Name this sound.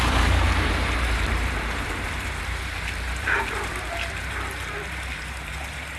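car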